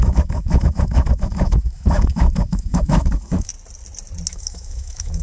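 Gear handling heard through an underwater camera housing: rapid muffled knocks and clicks over a low rumble of water, dropping to a quieter rumble with a few faint clicks about three and a half seconds in.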